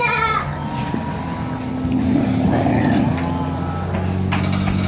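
A puppy gives a short, high, wavering yelp, followed by a low steady hum.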